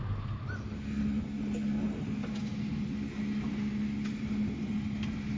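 Charter fishing boat's engine running with a steady low hum, with a few faint clicks.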